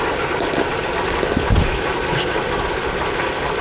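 Hot sauce being poured into a glass mason jar of brown sugar, with two sharp knocks, the louder one a little under two seconds in.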